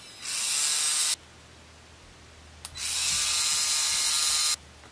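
3Doodler 3D pen's filament-feed motor whirring in two bursts, the first about a second long and the second nearly two seconds, as it pushes out plastic to weld a seam. The pitch rises briefly as the second burst starts, just after a click.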